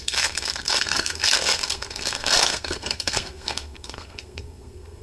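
Foil-lined Upper Deck Series 1 hockey card pack being torn open and crinkled by hand. The crackle is loudest about one and a half and two and a half seconds in, then dies down to a few faint rustles.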